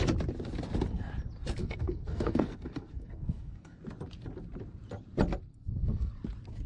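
Clatter and knocks of gear being rummaged through in a bass boat's deck storage compartment as a landing net is pulled out, with a sharp knock about five and a half seconds in. Wind rumbles on the microphone throughout.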